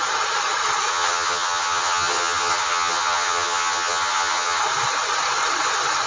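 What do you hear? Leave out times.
A mountain river rushing over rocks and rapids.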